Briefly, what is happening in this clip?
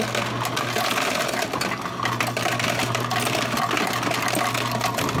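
Hotel ice dispenser running, with ice cubes clattering continuously into an ice bucket.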